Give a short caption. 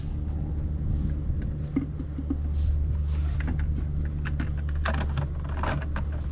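Plastic clicks and knocks of a blue water-filter housing and its cartridge being handled and screwed together, over a steady low hum.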